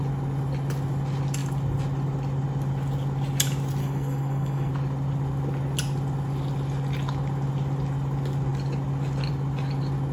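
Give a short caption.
A person chewing a mouthful of burger, with faint mouth clicks scattered throughout, over a steady low hum.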